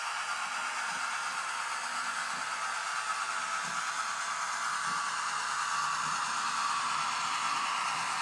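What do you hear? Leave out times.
Model Class 08 diesel shunter with a DCC sound chip running on 00 gauge track, giving a steady whirring hiss with a faint shifting whine, growing gradually louder as it approaches. Faint clicks come from the wheels over the rail joints and pointwork.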